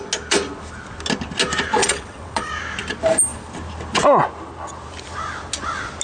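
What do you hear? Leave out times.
Pliers working at the cotter pin in a John Deere 2720 tractor's seat hinge.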